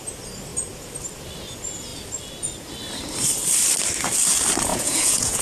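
Footsteps crunching through dry fallen leaves and brush, starting about three seconds in. Before that the forest is quiet apart from faint high bird chirps.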